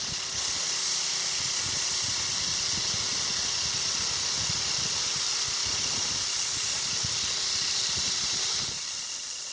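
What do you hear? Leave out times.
Small steam turbine on a Mamod boiler spinning on live steam: a steady hiss of escaping steam with a high whine that rises and falls in pitch and a steady hum.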